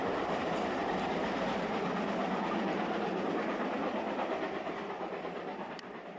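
Steam train running past on the line, its wheels rumbling and clattering on the rails; the sound fades away towards the end.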